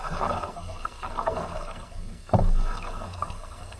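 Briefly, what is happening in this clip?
Tandem kayak paddles dipping and pulling through water in irregular swishes and splashes, with water washing along the hull, picked up by a camera on the kayak's deck.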